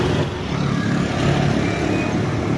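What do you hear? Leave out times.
Road traffic.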